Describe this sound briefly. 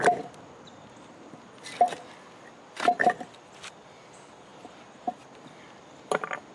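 A cracked concrete slab being shifted by hand on concrete blocks: a series of irregular knocks of concrete on concrete, some in quick pairs.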